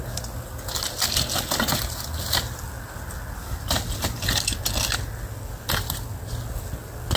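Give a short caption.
Dry sticks and twigs clattering and snapping as they are gathered by hand and piled into a firewood bundle, with dry leaves crackling underneath.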